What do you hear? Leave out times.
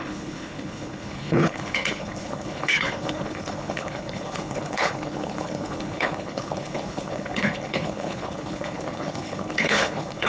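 A metal spoon stirring and scraping in a pot of bubbling coconut milk with salt mackerel and vegetables.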